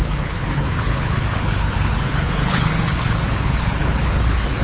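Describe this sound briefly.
Street traffic going by.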